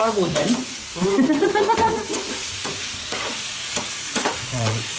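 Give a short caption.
Chopped vegetables sizzling as they fry in a non-stick pan, stirred with a spatula that clicks and scrapes against the pan again and again. A few short wavering pitched sounds come in now and then.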